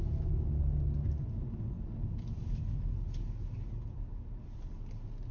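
Car engine and tyre noise heard from inside the moving car's cabin: a low engine hum for about two seconds that then fades to a quieter rumble as the car slows.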